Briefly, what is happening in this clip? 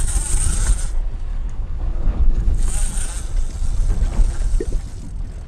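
Small fishing boat's outboard motor running low under wind noise, with a steady low rumble.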